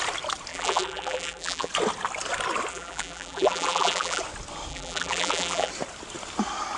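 Shallow creek water sloshing and splashing in irregular bursts as long-handled tools are worked into a clog of brush and logs.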